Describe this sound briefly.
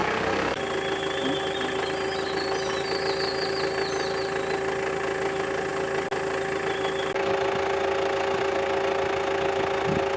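A vehicle engine idling steadily.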